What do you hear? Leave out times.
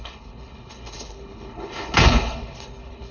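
Someone rummaging out of sight: a string of scattered knocks and clacks, like cupboard doors and household objects being handled.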